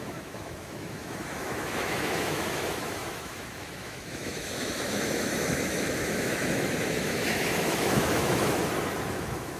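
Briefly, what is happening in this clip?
Gentle ocean surf breaking and washing up a sandy beach.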